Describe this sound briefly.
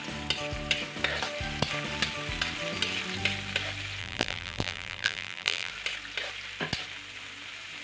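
Chopped vegetables sizzling in hot oil in a metal wok as they are stir-fried.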